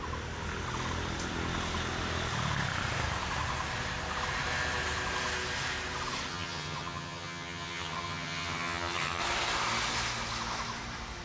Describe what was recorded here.
In the park, bird and Traffic Noise, Rode NT4+Zoom H4n